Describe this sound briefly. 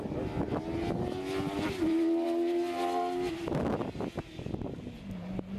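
OMS 200M single-seater racing car's engine revving hard through a sprint run. Its pitch climbs and falls several times.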